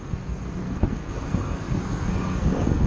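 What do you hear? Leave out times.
A boat's engines drone steadily while under way, with wind buffeting the microphone and the rush of the wake behind the stern.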